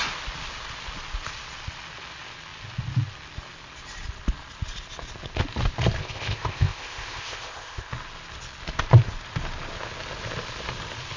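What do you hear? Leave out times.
Water-soaked reformed gym chalk sizzling as it is squeezed and crumbled by hand.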